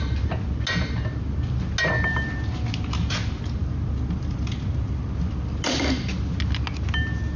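Metal clicks and knocks of brake pads and their steel clips against an Alfa Romeo rear brake caliper as the old pads are worked out by hand. There are about five sharp clacks, some with a short metallic ring, the loudest about five and a half seconds in, then a run of small ticks near the end.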